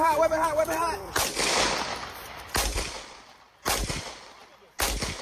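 Four pistol shots fired about a second apart, each sharp crack trailing off in an echo over about a second.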